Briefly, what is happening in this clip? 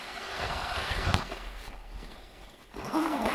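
Footsteps and handling noise crunching across snow-covered lake ice, with wind on the microphone.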